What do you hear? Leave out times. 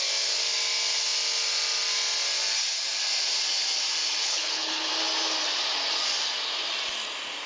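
Wet tile saw cutting ceramic tile: a loud, steady motor whine under the hiss of the blade grinding through the tile as it is pushed along the sliding table.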